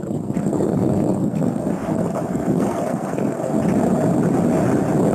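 Skateboard wheels rolling on a concrete floor: a steady, loud rumble from a stacked triple-decker skateboard, growing louder toward the end.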